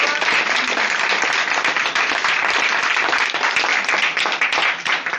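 A small group of people applauding, with fast, dense hand clapping. The clapping stops shortly before the end.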